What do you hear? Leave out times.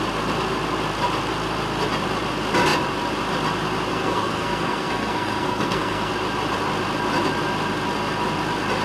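Railroad motorcar (speeder) running along the track: a steady, loud mix of its engine and steel wheels on the rails.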